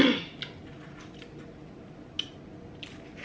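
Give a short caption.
Eating noises at a table.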